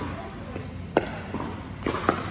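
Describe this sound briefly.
Pickleball paddles hitting a plastic ball in a slow backhand dink rally.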